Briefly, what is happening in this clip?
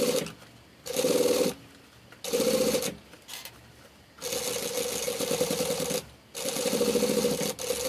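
Sewing machine stitching in about twenty short bursts, stopping and starting as the fabric is turned around a curved seam of a round bag.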